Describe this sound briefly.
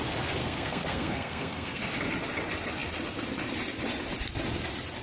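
A flock of racing pigeons scrambling to a grain trough at feeding time: dense wing flapping and many quick ticks of pecking and feet on the wire grate, with pigeon calls mixed in.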